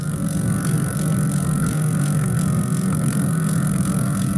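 Steady road noise of a bicycle rolling along an asphalt road, picked up by a camera mounted on the handlebars, with faint light ticking through it.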